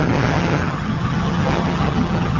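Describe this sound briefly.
Racing kart engine running hard under throttle, heard from on board with wind rushing over the microphone, easing off briefly a few times for corners.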